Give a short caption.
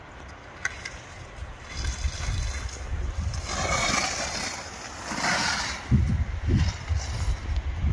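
Wind buffeting the microphone on an open ski slope.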